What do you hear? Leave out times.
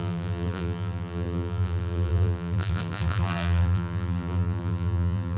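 A wood bonfire burning with a low rumble and a few sharp crackling pops.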